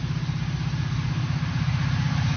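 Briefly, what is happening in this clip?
Florida East Coast GE ES44C4 diesel locomotives approaching and passing close, their engines a steady low drone that grows louder throughout.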